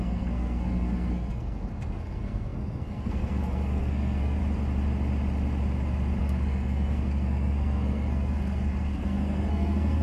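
5.9 L 12-valve Cummins inline-six turbo diesel of a 1993 Dodge Ram 250 running under way, heard from the cab. Its note dips about one and a half to two and a half seconds in, as the five-speed manual is shifted into the next gear, and then settles into a deeper, steady drone.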